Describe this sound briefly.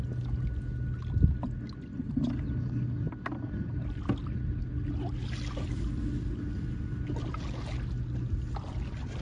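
Shallow muddy water sloshing and splashing now and then as hands grope through a ditch bed.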